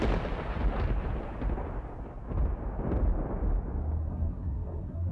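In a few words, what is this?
noise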